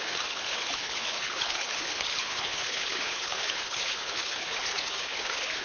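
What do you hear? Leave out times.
Steady rushing babble of flowing stream water, with small splashes scattered through it.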